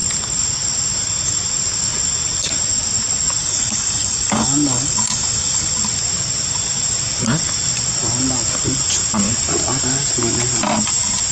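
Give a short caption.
Insects droning steadily in a high, even tone.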